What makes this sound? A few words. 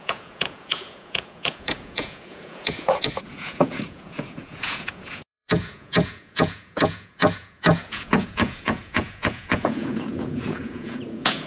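chopping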